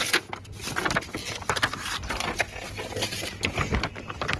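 Paper instruction sheet rustling and crinkling as it is picked up and handled, a dense run of crackles.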